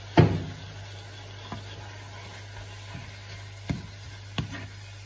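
Minced beef and red onion sizzling in a non-stick frying pan while a cooking spoon stirs it, knocking against the pan about five times. One loud knock comes just under half a second in.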